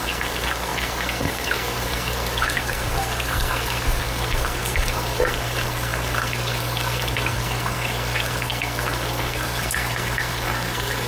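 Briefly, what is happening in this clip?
Aquarium water trickling and bubbling steadily, with many small pops and drips, over a steady low hum.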